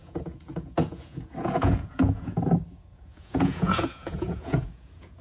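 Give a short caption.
Irregular knocks, thunks and clatter of hard plastic being handled, coming in clusters with a quieter stretch in between: the clear acrylic door and plastic hide of a snake enclosure.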